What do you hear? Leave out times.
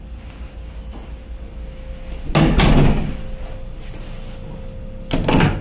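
A wooden-framed frosted-glass door being handled and opened.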